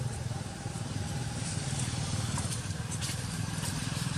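A motor vehicle's engine running steadily with a low pulsing note, starting to grow louder near the end.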